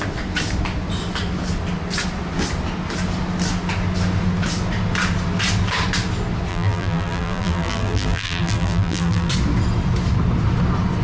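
Footsteps on a paved walkway, about two steps a second, over a steady low hum, with a louder knock about eight seconds in.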